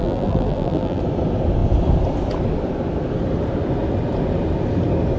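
Steady rushing noise of a shallow river running over rocks, mixed with wind on the microphone.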